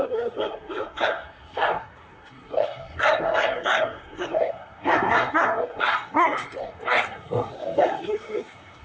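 A dog barking off and on in rapid runs of short barks, starting suddenly, with a brief pause about two and a half seconds in.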